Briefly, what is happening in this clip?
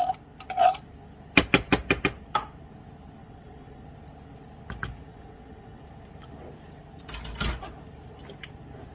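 A metal utensil scraping and knocking tomato paste out of a tin can into a skillet, with scattered clinks and three rapid rattling bursts of metal on metal.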